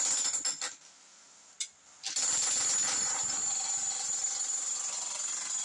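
Xtreme Power US electric demolition jackhammer chiselling into a concrete slab. It runs for about a second, stops with a couple of short blips, then hammers steadily from about two and a half seconds in.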